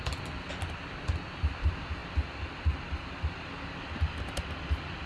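Computer keyboard being typed on: soft, irregular taps and thumps with a few sharper clicks.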